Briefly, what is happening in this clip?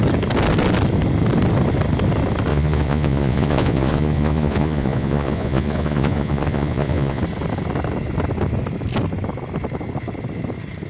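Heavy wind buffeting on the microphone from riding a moving motorcycle, over road and engine noise.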